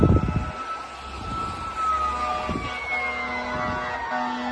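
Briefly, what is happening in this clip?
Emergency vehicle sirens wailing as the units approach, one tone sliding slowly down.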